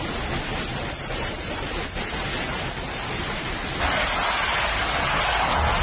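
Storm wind and heavy rain making a steady rushing noise. About three and a half seconds in it changes abruptly to a louder rush of gale-force wind and driving rain.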